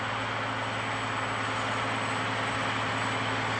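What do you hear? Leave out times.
Challenger MT835C track tractor's diesel engine running steadily under load while pulling a tillage implement through stubble, a constant drone that grows louder as the tractor draws near.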